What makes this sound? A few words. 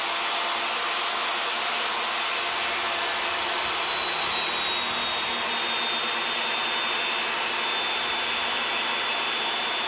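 table saw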